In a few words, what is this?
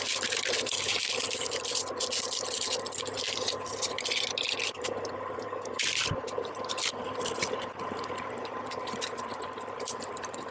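noodle packet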